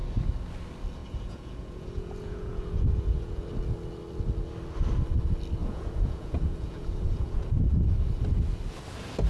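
Wind buffeting the microphone in irregular low gusts, strongest about two and a half, five and seven and a half seconds in, with a faint steady hum from about two to seven seconds in.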